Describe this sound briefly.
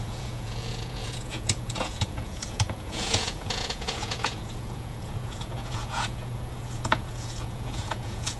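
Hands handling thick grey cardboard box walls on a cutting mat: irregular rubbing and scraping of board, with scattered light knocks, over a steady low hum.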